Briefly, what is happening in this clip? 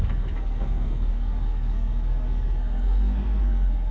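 Plow truck's engine running as it drives along a snow-covered road, its pitch rising and falling, over a steady low rumble, with a few short knocks.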